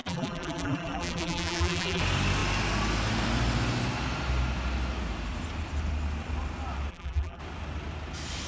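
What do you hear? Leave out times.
Busy street traffic.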